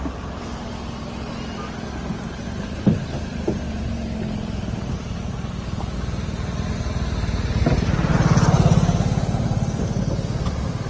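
A car engine idling with a steady low hum, with two light knocks about two and a half and three and a half seconds in. A vehicle passes by, swelling to its loudest about eight and a half seconds in and then fading.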